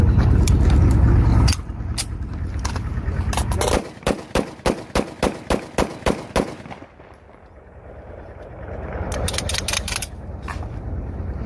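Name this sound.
pistol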